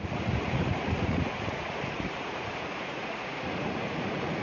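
Steady rushing of a mountain stream tumbling over rocks below Mahon Falls, with the 80 m waterfall itself in the distance. Some low buffeting on the microphone in the first second and a half.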